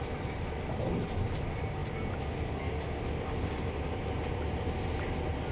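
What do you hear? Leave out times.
Neoplan Centroliner double-decker bus cruising at steady speed on an expressway, heard inside the cabin: a constant engine drone and road noise with a few faint rattles.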